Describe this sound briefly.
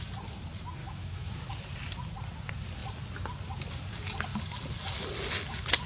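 Outdoor ambience with faint, evenly repeated animal calls over a steady high hiss.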